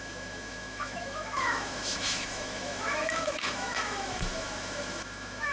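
Two wavering, meow-like cat calls, the second ending in a loud sharp click about three and a half seconds in, followed by a couple of lighter clicks of felt-tip marker caps as the markers are swapped.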